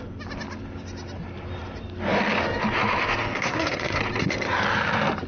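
Goats bleating: after a quiet start, a loud, raspy stretch of bleating of about three seconds begins about one and a half seconds in and stops sharply.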